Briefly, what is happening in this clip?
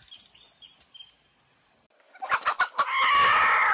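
Chickens.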